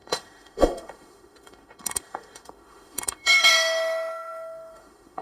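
Pieces of fish being laid into an empty metal cauldron (kazan), with scattered knocks and clatter. About three and a half seconds in, the metal is struck and rings out with a clear bell-like tone that fades over about a second and a half.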